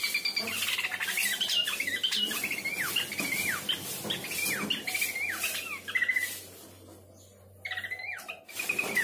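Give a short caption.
A pelanduk semak (a Malacocincla babbler) singing in long bouts of rapid notes and falling slurs, each bout opening with a fast trill.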